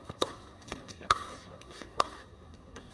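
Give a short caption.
Pickleball rally: sharp pops as paddles strike the plastic ball back and forth, about six hard hits.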